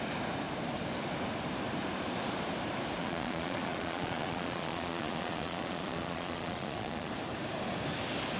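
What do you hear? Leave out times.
Heavy ocean surf: a steady, continuous rush of large waves breaking.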